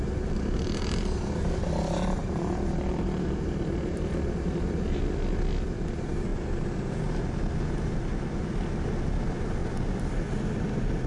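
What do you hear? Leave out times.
Steady running of vehicle engines as pickup trucks tow a stuck Jeep through soft sand.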